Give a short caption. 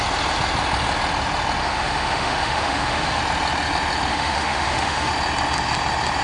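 Class 158 diesel multiple unit's underfloor diesel engines running steadily as the train moves slowly through the station.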